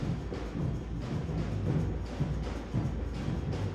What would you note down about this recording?
Köln Hauptbahnhof, main station, a group of drummers celebrating a wedding or smtg. (Sony PCM D50, Primo EM172)